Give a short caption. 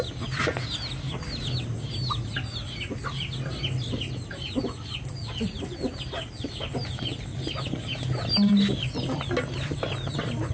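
Chickens clucking, with a dense run of short, high, falling peeps throughout.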